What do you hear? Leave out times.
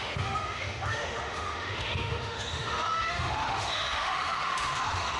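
Volleyball game sounds in a large, echoing sports hall: the voices of players and spectators throughout.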